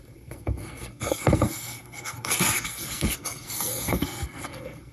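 Book pages turning and a hand brushing across the paper to flatten the new page: paper rustling and rubbing, with a few soft knocks.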